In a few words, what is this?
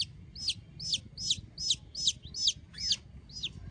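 chick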